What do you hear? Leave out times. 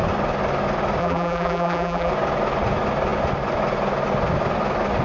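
Mobile crane's heavy diesel engine running steadily at an even speed, with a few scattered low knocks.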